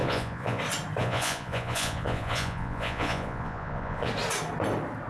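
Chinese cleaver slicing raw pork on a plastic cutting board. The blade strikes the board in a run of sharp knocks about two a second, with a short lull around three to four seconds in.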